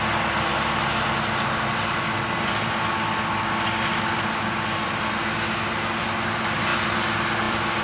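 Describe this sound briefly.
Claas Lexion 560 combine harvester running steadily while threshing soybeans: a steady diesel drone with the hum of the threshing machinery.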